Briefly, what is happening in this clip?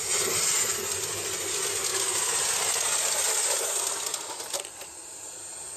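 Gauge 1 live-steam model of a DB class 01 locomotive (Aster) under steam: a steady hiss of escaping steam.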